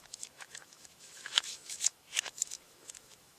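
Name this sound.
water splashing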